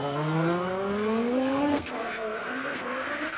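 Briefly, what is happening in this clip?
Audi Sport Quattro S1 E2's turbocharged inline five-cylinder rally engine at high revs, in a series of cut clips. First it accelerates hard through the gears, the note climbing and dropping at each upshift.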